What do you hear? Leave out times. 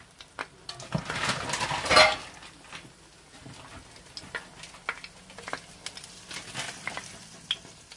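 Egg rolls shallow-frying in hot oil in a pan: scattered crackles and pops.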